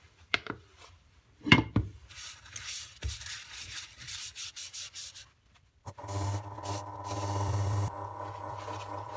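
Cloth rubbing paste onto a wild olive bowl in quick strokes, after a few knocks from handling the paste tub, the loudest about two seconds in. About six seconds in, the Nova DVR XP lathe starts with a steady motor hum and the cloth keeps rubbing on the spinning bowl.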